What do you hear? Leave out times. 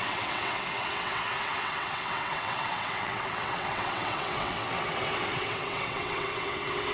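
Boeing 747's four jet engines running at taxi power as the jumbo rolls slowly past, a steady roar with a high whine and a lower hum.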